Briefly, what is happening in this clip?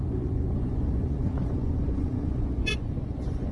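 Motorcycle engine running steadily while riding up a ghat road.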